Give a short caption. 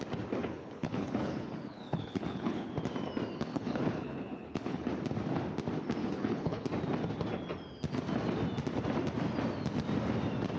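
Fireworks display: a dense barrage of shell bursts and bangs, with several falling whistling tones among them.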